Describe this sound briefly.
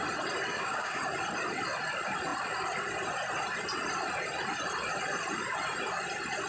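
Heavy rain falling on garden foliage, with water streaming off a roof edge: a dense, even downpour that gradually eases and grows quieter.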